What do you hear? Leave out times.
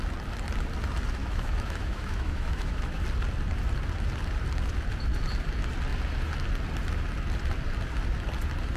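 Steady rain falling, with an even low rumble underneath.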